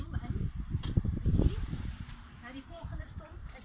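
Hand axe chopping into the roots of a palm stump: several dull blows at irregular spacing over a low rumble.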